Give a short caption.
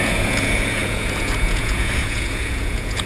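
An outboard-powered motorboat passing at planing speed without slowing.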